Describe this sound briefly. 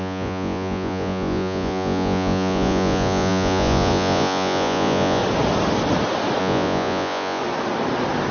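Wind rushing over a roof-mounted action camera's microphone while driving, with tyre and road noise under it. It is a steady hiss that turns louder and rougher.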